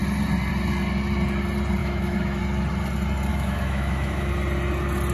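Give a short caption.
Tractor engine running steadily with a bush hog rotary cutter hitched behind, growing gradually louder as it comes closer.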